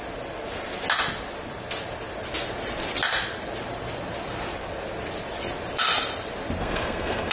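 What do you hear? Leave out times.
Kitchen knife chopping carrots on a wooden cutting board.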